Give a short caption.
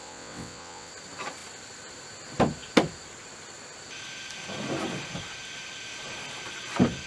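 Sawn wooden planks knocking and thudding against a wooden floor frame as they are handled and laid, in scattered single knocks and short clusters.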